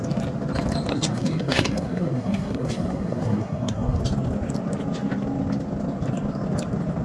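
A person chewing food quietly, with scattered small clicks and crinkles, over a low steady background hum.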